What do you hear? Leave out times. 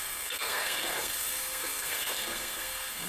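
Metal spatula stirring and scraping through spice paste frying in a metal wok, with a steady sizzle and several sharp clinks of the spatula against the pan. The ground chili paste is being fried down until cooked.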